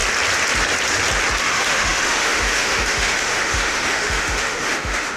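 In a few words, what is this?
applause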